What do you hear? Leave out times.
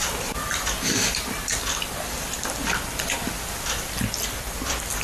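A person eating by hand, close to the microphone: irregular wet chewing and lip-smacking clicks, with fingertips wiping along a metal plate.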